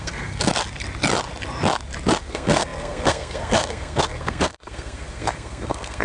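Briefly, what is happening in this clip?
Close-miked chewing of cooked quail eaten bones and all.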